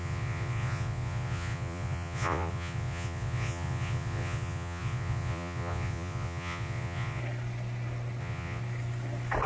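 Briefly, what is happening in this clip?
Plastic slotted spatula stirring chicken and peppers in a nonstick frying pan over a faint sizzle: a few scattered scrapes and knocks against the pan.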